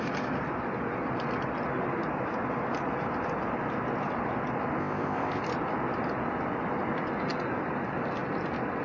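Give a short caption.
Steady engine and airflow noise inside the cabin of an Airbus airliner in flight, heard from a window seat, with a few faint ticks over it.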